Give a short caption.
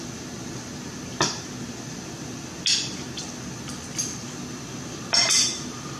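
A metal fork clinking against a plate a few times as food is picked up.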